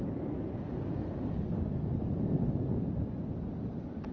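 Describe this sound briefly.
Airflow buffeting the microphone of a paraglider in flight: a steady, gusty rush of wind noise, strongest in the low range.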